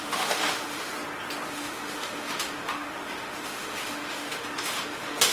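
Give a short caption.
Scissors snipping through a plastic mailer envelope, with the plastic crinkling as it is handled: a run of short, sharp cuts and rustles.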